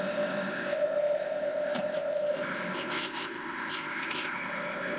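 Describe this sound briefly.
Breville Juice Fountain Multi-Speed centrifugal juicer running at speed four, its motor whining steadily as apple pieces are pushed down the chute and grated, with a few short crunches.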